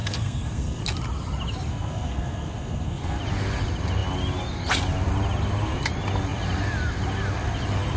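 Fishing rod swishing through the air in a few quick, sharp casts, the loudest about five seconds in, over a steady low rumble.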